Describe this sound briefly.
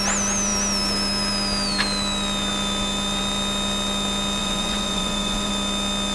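Steady electrical hum on the rally car's intercom audio line.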